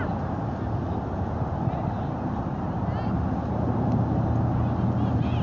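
Outdoor soccer-field ambience: a steady low rumble with a few faint, distant shouts from players or spectators on the field.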